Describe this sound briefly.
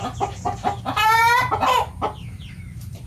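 Chickens clucking in quick short calls.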